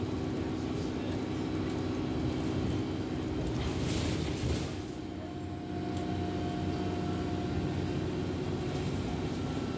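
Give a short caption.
Inside a moving bus: the engine drones steadily under road and body noise.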